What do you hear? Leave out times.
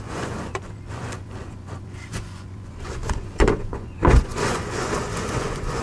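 Plastic oil drain pans being shuffled and slid across the ground under a car: scraping with a few sharp knocks.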